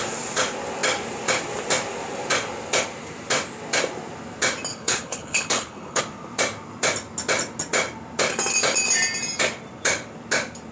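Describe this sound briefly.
TIG welding on a motorcycle exhaust header pipe.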